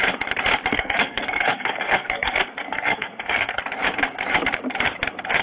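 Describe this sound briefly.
Sewer inspection camera being pushed along a drain pipe on its push cable: a loud, dense, continuous rattling and scraping that starts abruptly.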